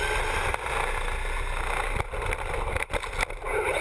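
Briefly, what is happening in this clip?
Traxxas Bandit RC buggy with a brushless motor driving over dirt, heard from a camera mounted on the car: steady motor and drivetrain whine mixed with tyre and ground noise.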